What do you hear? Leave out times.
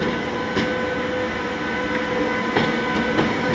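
British Rail Class 92 electric locomotive moving slowly past with a steady whine of several held tones from its traction equipment. There are a few sharp clicks of the wheels over rail joints and points, and the sound grows louder as the locomotive comes nearer.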